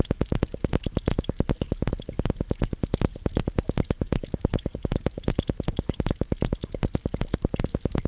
Hydrophone stereo drips part of the source material for Walking Holme, an audio and video installation for Holmfirth Arts Festival.